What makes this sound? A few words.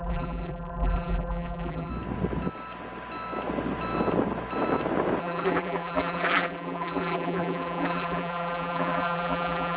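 outrigger alarm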